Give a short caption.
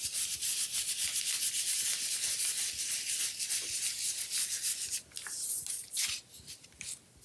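Round stencil brush scrubbing paint through a plastic stencil onto paper in rapid short strokes, a faint hissing rub.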